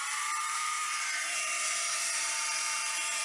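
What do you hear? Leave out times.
12V cordless mini circular saw running with no blade fitted.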